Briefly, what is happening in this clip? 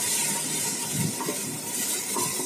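Hot oil and browned onions sizzling in an aluminium pot after water is poured in, stirred with a metal spoon, the hiss dying down as it settles.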